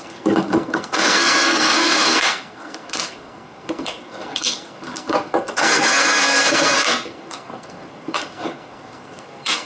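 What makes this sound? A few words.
electric screwdriver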